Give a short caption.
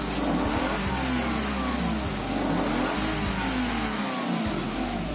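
Perodua Axia's three-cylinder 1KR petrol engine revved up and down several times, in a test run on freshly fitted spark plugs. The old plugs had worn electrodes and too wide a gap, which the mechanic blames for its loss of power and sputtering.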